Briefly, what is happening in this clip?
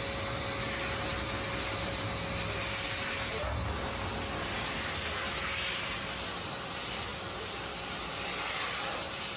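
Car wash equipment running: a steady motor noise with a thin whine.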